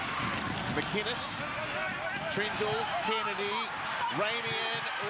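Rugby league TV broadcast playing at a lower volume: a commentator talking over steady crowd noise from the stadium.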